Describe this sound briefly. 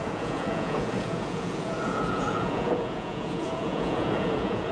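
Japanese level crossing warning bell ringing in a steady repeating ding-ding over a Seibu Railway electric commuter train rolling through, its wheels clacking over the rail joints.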